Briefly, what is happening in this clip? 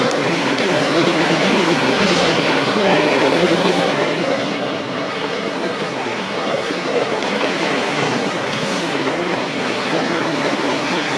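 Sea surf washing against a rocky shore.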